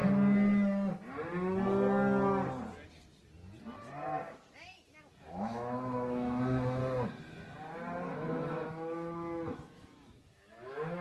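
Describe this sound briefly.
Several cows mooing over and over, long calls overlapping one another at different pitches, in bouts separated by short pauses.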